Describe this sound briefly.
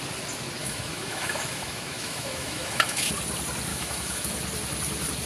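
Steady outdoor background hiss with a water-like, trickling character, broken by a few faint sharp clicks.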